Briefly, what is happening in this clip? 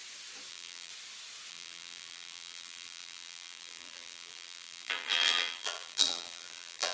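Chicken and vegetables stir-frying in a wok on a gas hob: a steady sizzle under irregular scrapes and clatters of a utensil against the pan.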